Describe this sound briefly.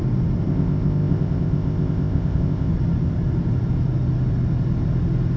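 Steady drone of a Boeing 777-200ER's jet engines and airflow heard from inside the passenger cabin: a loud low rumble with a constant hum, holding the same level throughout.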